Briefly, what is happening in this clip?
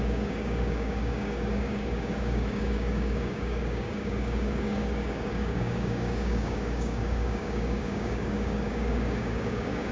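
Steady mechanical drone of a ship's engines and ventilation, with a few held hum tones over a low rumble, heard from on deck. Wind buffets the microphone unevenly in the low end.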